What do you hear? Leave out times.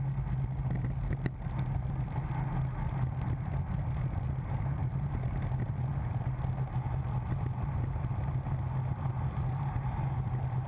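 Steady, loud wind rush over a bike-mounted camera's microphone on a fast road-bike descent, mixed with the hum of tyres on tarmac.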